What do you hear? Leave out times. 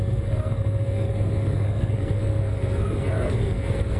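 Steady drone of a C-130 Hercules's turboprop engines heard inside the cargo hold.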